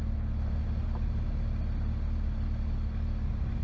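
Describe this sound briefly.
Motorcycle engine running while riding on a gravel road, under heavy low wind rumble on the camera microphone.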